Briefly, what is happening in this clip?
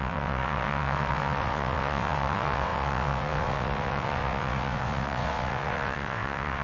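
Highway traffic noise.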